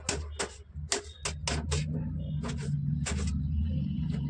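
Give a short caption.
Kitchen knife slicing a tomato on a cutting board, the blade tapping the board in quick, irregular knocks.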